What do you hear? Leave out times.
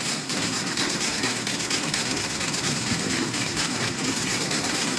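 Chin chin dough cutting machine running, its motor, rollers and cutters making a steady mechanical noise over a low hum as dough strips are chopped into small pieces.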